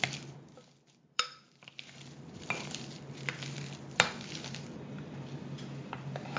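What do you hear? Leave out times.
A metal utensil stirring and scraping soft mashed potatoes in a glass bowl, with irregular clinks and knocks against the glass and a few louder taps.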